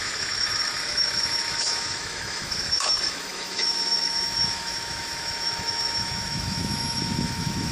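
A Resmondo composite slowpitch softball bat hitting a softball once: a single sharp crack about two and a half seconds in.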